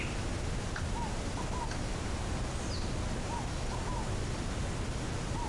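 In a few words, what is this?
bird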